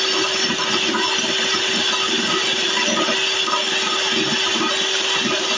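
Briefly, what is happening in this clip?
Electric hand mixer running at speed, its beaters whipping cream in a bowl.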